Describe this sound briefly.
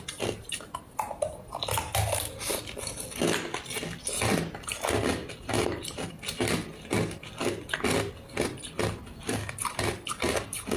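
Hard ice being bitten and chewed.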